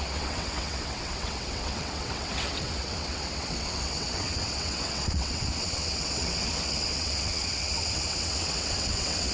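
Wind buffeting the microphone with a low rumble over the wash of the sea, and a steady high-pitched hiss above it. A brief louder gust thumps on the microphone about halfway through.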